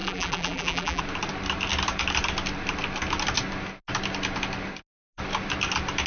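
Typing on a computer keyboard: quick runs of key clicks, with two short breaks about three and a half and four and a half seconds in, stopping shortly before the end.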